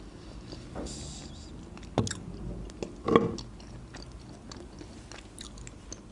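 Close-up chewing and soft mouth sounds of someone eating, with a few sharp clicks scattered through, the loudest about three seconds in.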